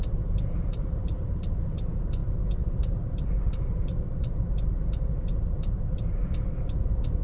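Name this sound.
car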